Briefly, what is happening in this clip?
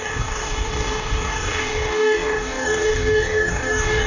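CNC router's Z-axis stepper motor whining with a steady tone as it slowly lowers the bit toward the aluminium touch plate during an automatic tool-zero probe.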